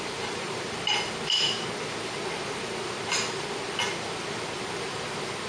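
Four light metallic clinks of small parts and tools being handled at a motorcycle engine's cam chest, the second one the loudest, over a steady low hum.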